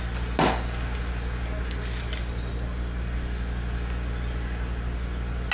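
Trading cards and a clear plastic card holder handled on a table: two sharp taps, a louder one about half a second in and a lighter one near the end, over a steady low hum.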